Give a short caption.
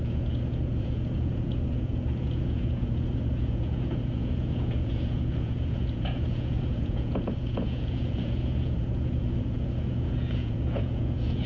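Steady machine hum of room tone, with a low drone and a faint higher whine, and a few faint clicks scattered through it.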